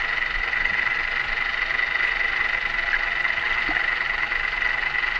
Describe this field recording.
Hydrofon - nagranie z nabrzeża.